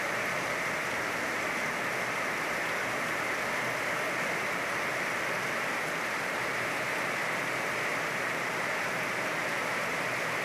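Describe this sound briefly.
Heavy rain falling in a steady downpour, an even, unbroken hiss.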